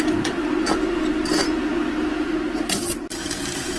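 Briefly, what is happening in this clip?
Steel parts being handled during metalworking.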